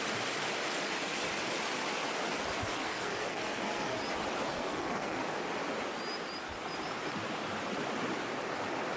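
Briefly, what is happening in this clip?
Shallow, fast river running in rapids.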